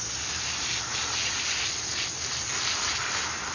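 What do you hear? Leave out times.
Garden hose spraying a stream of water onto a dog's wet coat and the grass: a steady hiss.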